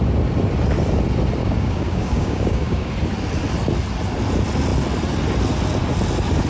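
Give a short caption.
Hydraulic excavator's diesel engine running steadily under working load while digging and loading dirt.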